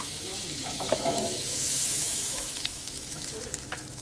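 Butter sizzling in a hot pan, the hiss swelling about two seconds in, with a few light clicks of utensil on pan.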